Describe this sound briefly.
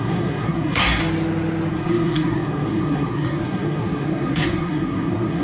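Kenwood microwave oven running with a steady hum while cooking fish, with a few sharp clicks over it.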